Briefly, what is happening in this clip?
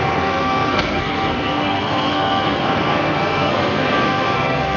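Hydraulic pump and electric motor of a 1982 LVD 750-ton hydraulic press brake running steadily: an even mechanical drone with several whining tones, some of which come and go.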